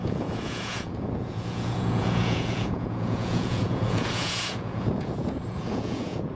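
NZR Jb class steam locomotive moving slowly, heard from on board, with a steady low hum under irregular bursts of hiss and wind on the microphone.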